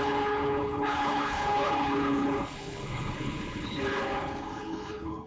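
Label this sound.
train horn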